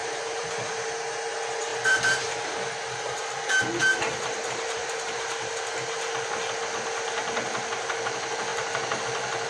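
FLSUN Super Racer delta 3D printer running mid-print, a steady machine hum. A few brief higher-pitched tones come about two seconds in and again about three and a half seconds in.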